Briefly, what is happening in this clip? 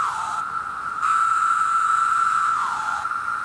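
Periodical cicadas (Brood II) in full mating chorus: a loud, steady buzzing drone.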